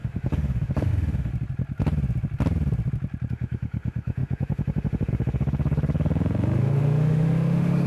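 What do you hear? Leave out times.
2012 Kawasaki ER-6n's 649 cc parallel-twin engine running loud through a full Akrapovic exhaust with no dB-killer, the recording slightly overdriven.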